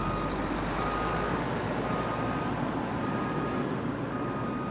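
Fire truck's backup alarm beeping about once a second, each beep about half a second long, over the steady running of the truck's engine as it maneuvers at the firehouse.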